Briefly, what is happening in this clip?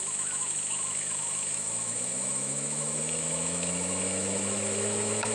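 Steady high-pitched drone of insects.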